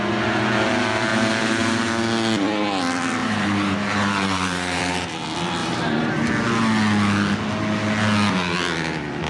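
A pack of dirt-track racing motorcycles at race speed, several engines running hard at once. Their pitch slides down and up as the riders pass and go through the turn.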